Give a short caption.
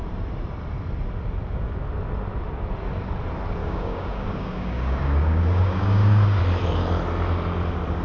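Steady street traffic with cars passing.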